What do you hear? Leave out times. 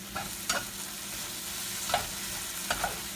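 Tomatoes, green peppers and onion sizzling in oil in a nonstick frying pan.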